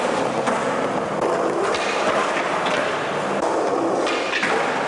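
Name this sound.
skateboard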